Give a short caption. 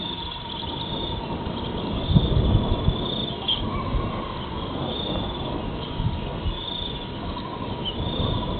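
Evening outdoor wildlife ambience.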